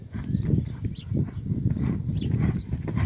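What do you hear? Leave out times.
Hoofbeats of a pony cantering on a sand arena, a run of dull, uneven thuds.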